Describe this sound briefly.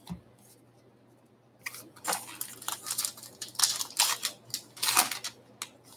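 A light knock.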